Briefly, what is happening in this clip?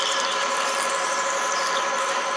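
Harrison M250 lathe running with a steady gear whine while a 7/8-inch twist drill cuts into the spinning workpiece under flood coolant, with scratchy squealing from the cut.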